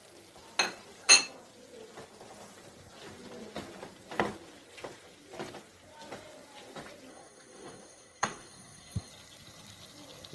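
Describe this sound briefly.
Diced beef and chopped onion sizzling as they fry in a nonstick pot, with a wooden spoon stirring and knocking against the pan in sharp, irregular taps.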